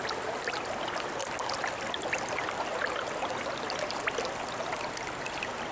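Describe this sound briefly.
River water running over a shallow riffle: a steady rush with many small splashes and ticks.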